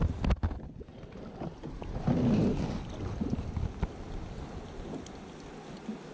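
Wind buffeting a body-worn camera's microphone: an uneven low rumble, with shirt fabric rustling and knocking against the camera.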